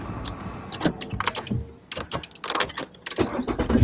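Car keys clicking and jangling in the ignition as the car is switched off and restarted, then the engine starts with a low rumble about three and a half seconds in.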